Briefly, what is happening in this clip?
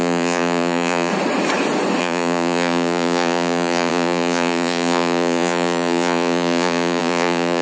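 Cold pilger mill running: a steady, dense mechanical clatter of machinery and steel tubes, full of fine rapid clicks, with no let-up.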